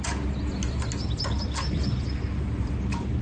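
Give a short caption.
Scattered small metal clicks and taps of needle-nose pliers working on a Honda GX200 carburetor's throttle linkage, over a steady low rumble with a few faint bird chirps.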